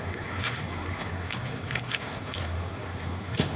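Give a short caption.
Steel tweezers clicking and scraping against a phone's metal mid-frame and its parts.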